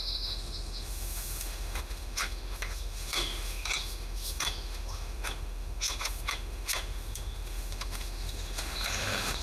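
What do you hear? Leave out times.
Scattered sharp clicks and clinks of aluminium tent poles being handled and fitted together.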